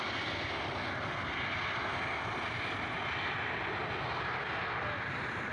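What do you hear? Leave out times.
Boeing 767-277's twin turbofan engines running at taxi power as the jet rolls.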